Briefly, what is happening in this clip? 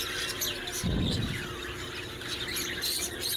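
Fischer's lovebirds chirping, a quick scatter of short high-pitched calls.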